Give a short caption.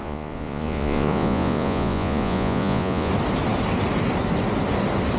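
Tokaido Shinkansen N700-series bullet train passing at speed on a viaduct.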